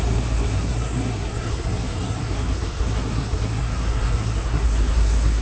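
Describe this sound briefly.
Truck engine running steadily under way, heard from inside the cab as a constant low drone with road noise.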